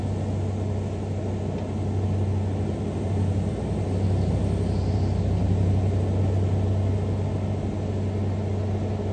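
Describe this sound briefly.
Bruno Titan mobile wood chipper running under load while chipping wood: a loud, steady, low engine drone.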